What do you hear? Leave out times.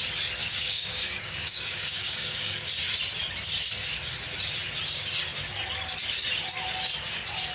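Budgerigars chattering and chirping continuously.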